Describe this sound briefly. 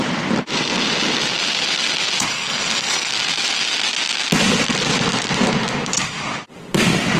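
Aerial firework shells bursting overhead.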